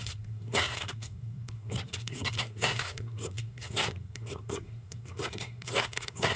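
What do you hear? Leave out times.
Ferro rod being scraped hard with a steel striker over a bundle of dry grass, sagebrush bark and juniper bark.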